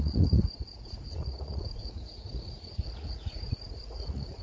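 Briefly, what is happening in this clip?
Cricket chirping in a steady, evenly pulsing high trill.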